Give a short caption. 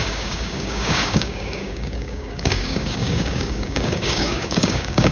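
Bubble wrap and plastic wrapping crinkling and rustling as they are pulled off a cardboard box by hand, with scattered knocks and thunks as the box and its cardboard flaps are handled.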